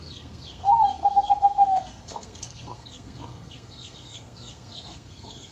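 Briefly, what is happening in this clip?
Zebra dove (perkutut) singing.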